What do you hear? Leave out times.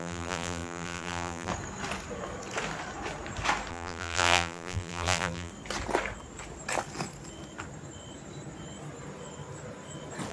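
Footsteps on a debris-strewn floor, with irregular scattered knocks, over a steady high-pitched tone.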